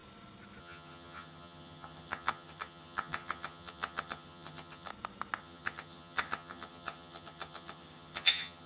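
Rapid light taps of a mallet on the shaft end and bearing housing of a brushless DC fan motor, about three to four a second, starting about one and a half seconds in. They seat the bearing in its housing. Near the end comes one louder tap that rings briefly.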